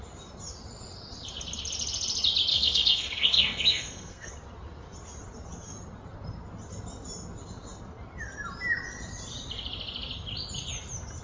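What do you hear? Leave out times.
Outdoor calls of small animals.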